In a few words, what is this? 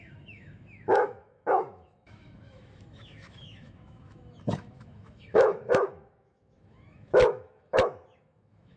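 dog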